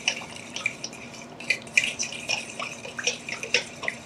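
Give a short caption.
Fork stirring thick barbecue sauce in a stainless steel mixing bowl: faint, irregular wet clicks and ticks of the tines against the metal as clumps of tomato paste are worked in.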